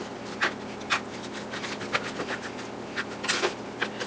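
Chef's knife chopping garlic cloves on a plastic cutting board: irregular sharp taps of the blade on the board, three in the first second or so, then a quick cluster about three and a half seconds in and one more at the end.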